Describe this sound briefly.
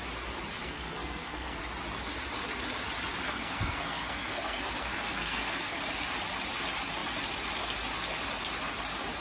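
Steady rushing of running water, an even hiss-like wash that holds at one level throughout.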